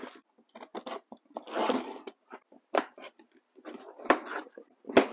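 Cardboard shipping box being handled, its packing tape slit with a knife and the flaps opened: scraping and rustling of cardboard with scattered clicks, and two sharp knocks a little past the middle.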